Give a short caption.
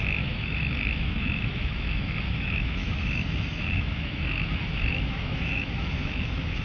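Frogs calling after rain.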